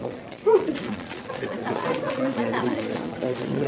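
Several people talking and murmuring in a room, with one short sliding vocal sound, rising then falling, less than a second in; the chatter gets louder toward the end.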